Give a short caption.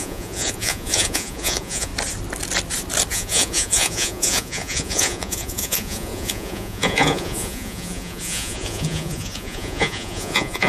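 Scissors snipping through a thick stack of folded paper, a run of short cuts trimming off the excess edge.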